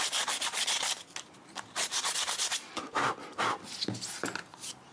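Sandpaper rubbed quickly back and forth over the blade of a 3D-printed PLA propeller, smoothing off the rough print layers and ridges. There are two runs of fast even strokes, then a few slower scrapes and a couple of light knocks near the end.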